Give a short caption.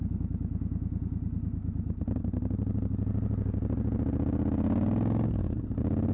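Triumph Scrambler 1200 XC's 1200 cc parallel-twin engine running loud and steady at city riding speeds, heard from the rider's seat. The engine note rises and falls with the throttle, with a few brief dips along the way.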